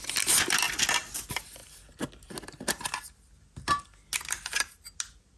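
Plastic shrink wrap crackling and tearing as it is stripped off a small metal trading-card tin. After that come a few scattered clicks and scrapes of the tin being handled and its lid opened.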